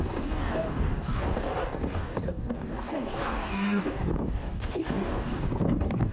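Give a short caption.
Strong wind buffeting the microphone while kayaking, with water washing around the kayak beneath it.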